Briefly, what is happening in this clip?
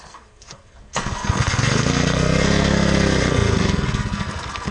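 Small single-cylinder mini bike engine: a few knocks and rattles.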